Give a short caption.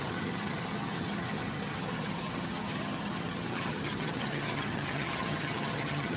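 Kubota DC70 rice combine harvester's diesel engine running steadily under load as the machine cuts and threshes rice.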